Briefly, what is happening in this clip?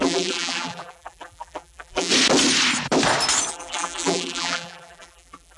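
Rifle gunfire.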